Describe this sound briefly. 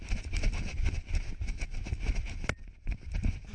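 Wind buffeting and clothing rustle on a body-worn action camera's microphone as the wearer runs on grass.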